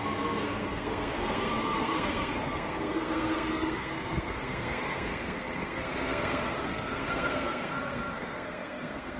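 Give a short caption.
Great Northern electric multiple unit running along the platform: rumble of wheels on the track with an electric motor whine that rises in pitch, growing louder as the train comes alongside.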